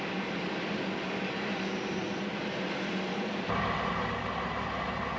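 Heavy diesel machinery running steadily as a forage harvester chops corn into a silage truck. About three and a half seconds in, the sound cuts abruptly to a diesel truck idling, a steady low rumble with a high whine over it.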